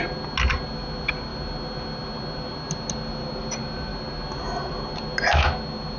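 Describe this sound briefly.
Scattered computer keyboard keystrokes and mouse clicks, a few sharp separate taps with long gaps between them.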